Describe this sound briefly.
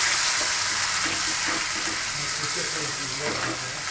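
Ground onion-tomato masala paste sizzling as it hits hot oil in a kadhai, stirred with a wooden spatula.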